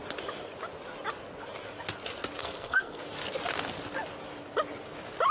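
Dog whining in short, rising whimpers while digging at a burrow, with a cluster of louder whines in the second half. Light clicks and scrapes of soil come in between.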